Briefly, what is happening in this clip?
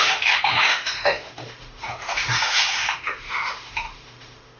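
Trading cards and card packs handled on a tabletop: several short bursts of rustling, sliding and light clattering with pauses between them, over a faint steady low hum.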